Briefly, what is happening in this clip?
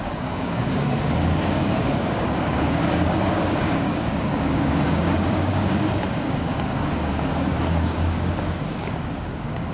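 City street traffic noise.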